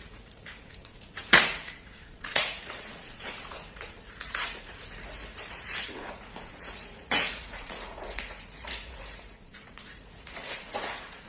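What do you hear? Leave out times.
A tape-wrapped plastic mailer being cut and torn open by hand: rustling plastic and tape with several sharp snaps and cracks at irregular moments.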